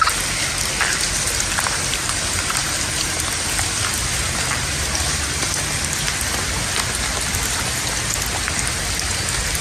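Spring rain falling steadily on wet paving and grass, with scattered individual drops ticking through an even hiss and a low rumble underneath.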